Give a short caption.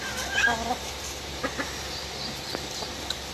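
Free-range chickens foraging.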